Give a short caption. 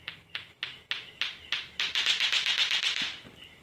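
Lato-lato clacker toy, two hard plastic balls on a string knocking together: a few uneven clacks.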